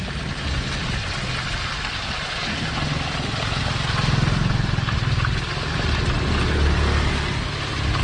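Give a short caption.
Food deep-frying in a wide pan of hot oil, a continuous sizzling hiss, over a steady low rumble of motorbike street traffic.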